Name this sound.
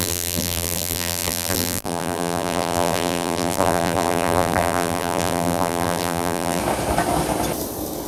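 water tap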